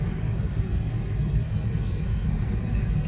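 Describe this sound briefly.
Union Pacific grain train of hopper cars rolling through a grade crossing, a steady low rumble heard from inside a car.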